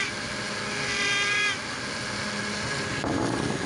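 Small hand-held rotary tool (mini drill) running with a high whine that comes on in two short spells as its bit cuts tread grooves into a small rubber toy tire. A single sharp knock about three seconds in.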